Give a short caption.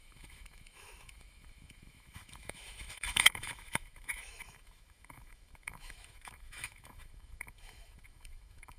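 A runner's footfalls and breathing, with wind rumbling on the microphone of a handheld camera carried while running.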